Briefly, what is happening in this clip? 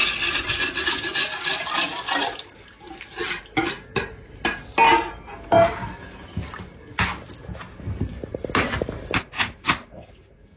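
Wire whisk beating a thin, watery sauce in a stainless steel bowl.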